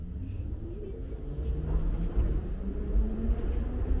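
Metro train heard from inside the carriage: a deep running rumble with a motor whine rising in pitch as the train gathers speed past a station platform, growing louder about two seconds in.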